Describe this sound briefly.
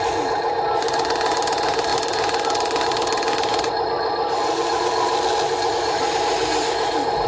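A small electric motor running with a steady whine, as in a toy vehicle.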